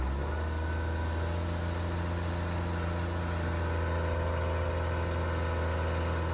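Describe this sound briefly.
New Holland T7030 tractor's six-cylinder diesel engine running steadily at low revs while the tractor, hitched to a Beco Carrier hooklift trailer, moves off slowly.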